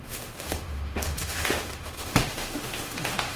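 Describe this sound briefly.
Clear plastic shrink-wrap crinkling as it is peeled and pulled off a cardboard box.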